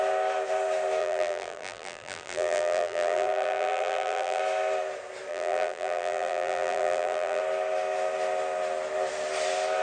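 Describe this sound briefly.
Southern Railway 2-8-0 steam locomotive No. 154 working toward a grade crossing.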